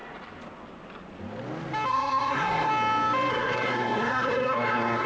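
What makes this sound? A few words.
siren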